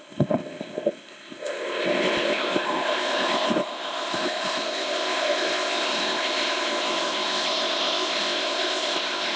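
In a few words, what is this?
tree trimmer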